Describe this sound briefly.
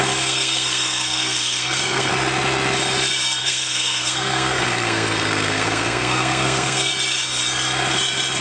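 Troy-Bilt four-stroke sidewalk edger, converted to a stump grinder, running at speed while its toothed blade grinds into a stump and roots at ground level.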